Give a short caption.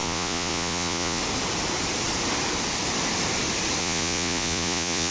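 Steady rush of a swollen river in full flood, fast muddy water churning past its banks.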